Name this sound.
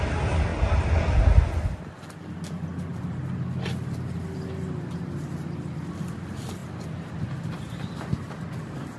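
yard work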